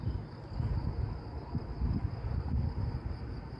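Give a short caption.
Insects chirring steadily at a high pitch.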